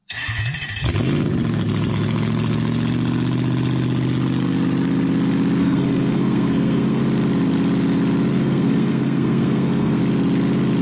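Toyota 1UZ-FE quad-cam V8 started on the starter, catching about half a second in and then idling steadily. This is a restart right after the idle-speed stepper motor was reset. The engine sound stops abruptly just before the end.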